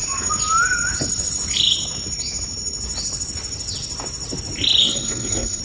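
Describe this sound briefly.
Insects droning steadily in a high-pitched, unbroken tone, with birds chirping short calls on and off.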